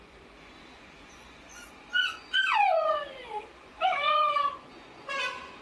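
A puppy howling with its head raised: a short yip, then a long call that slides down in pitch, a shorter arching call, and a brief last call.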